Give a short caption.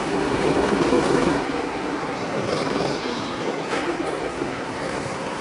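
Go-kart engine running on track, its pitch rising and falling with the throttle.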